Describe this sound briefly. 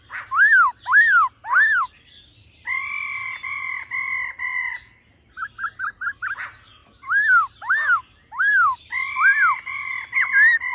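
Black-throated laughingthrush singing.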